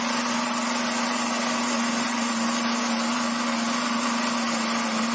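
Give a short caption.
Countertop blender running steadily at speed, its motor whining, as it grinds dry lemon pepper and chimichurri into powder.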